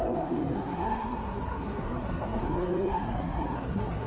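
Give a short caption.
Interior sound of a JR East 209 series 500-subseries motor car's GTO-thyristor VVVF inverter as the train pulls away and accelerates.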